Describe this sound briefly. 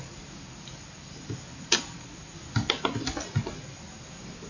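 Irregular clicks of a computer mouse and keyboard, single and in quick clusters, over a faint low hum.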